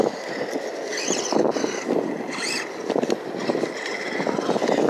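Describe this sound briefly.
Small Volcano 18 electric RC truck being driven hard, its motor and drivetrain whining in several bursts as it speeds up and slows down. Sharp knocks and rattles come in between as it bounces over the concrete.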